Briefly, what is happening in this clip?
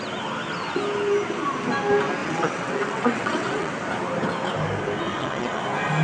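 Street ambience.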